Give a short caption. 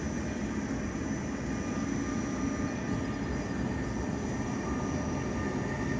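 Koleje Mazowieckie double-deck train hauled by an EU47 electric locomotive moving past: a steady rumble of wheels on rail with several high whining tones.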